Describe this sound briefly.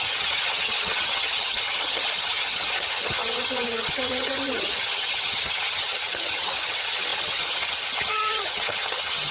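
Pangas fish steaks frying in hot oil in an iron kadai: a steady sizzle with occasional small pops.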